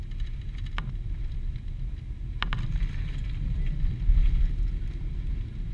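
Boeing 777-300ER touching down and rolling out on the runway, heard from inside the cabin: a steady low rumble with a few sharp knocks, the strongest about two and a half seconds in. After that the rumble grows louder as the ground spoilers stand up on the wing.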